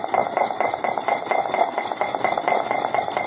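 Wooden pestle grinding a wet seed paste in a stone mortar, in quick, continuous rubbing strokes. A little water has just been added and the seeds are being worked into a fine paste.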